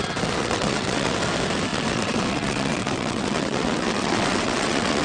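Fireworks finale: many shells bursting at once, their booms and crackle blurring into one steady, dense wash of noise.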